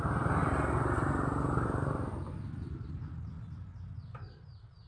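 A motor vehicle's engine passes by, loudest in the first two seconds and then fading away. As it fades, a bird chirps rapidly in short high falling notes.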